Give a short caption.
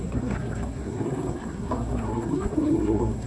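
Water splashing and trickling around a small boat gliding through still swamp water, in irregular swells a few times over the stretch.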